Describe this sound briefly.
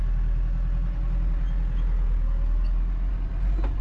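Tractor engine running steadily while driving, a constant low hum with light clicks and rattles.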